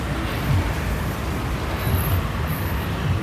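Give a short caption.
Road traffic noise: a steady low rumble of vehicle engines and tyres.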